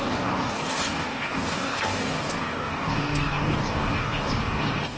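Steady low mechanical hum, with a single click about two seconds in and a few sharp clicks near the end.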